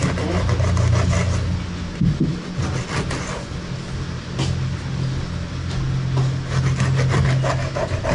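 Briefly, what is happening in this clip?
Fresh coconut being grated by hand: runs of quick, repeated rasping strokes, with pauses between them, over a steady low hum.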